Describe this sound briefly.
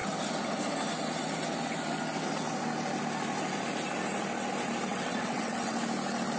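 Deutz-Fahr Agrolux 75 tractor's diesel engine running steadily under load, driving a rear-mounted rotavator as it tills the soil.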